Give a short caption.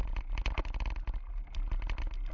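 Wind rushing over the microphone of a camera carried on a mountain bike, a steady low rumble, with tyres crunching over a gravel road and the bike rattling in frequent short clicks.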